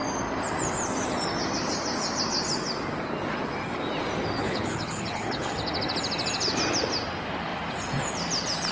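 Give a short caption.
Songbirds calling and trilling repeatedly over a steady outdoor background hum.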